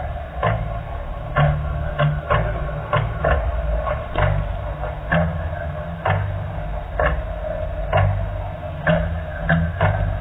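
Light clicks repeating about one to two times a second, somewhat unevenly, over a faint low hum.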